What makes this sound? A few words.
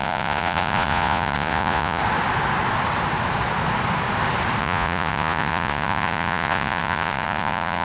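vehicle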